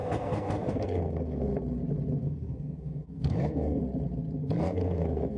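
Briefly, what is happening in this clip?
A Pontiac's engine heard from its dual exhaust tips, running at idle and revved in several short blips that rise and fall back.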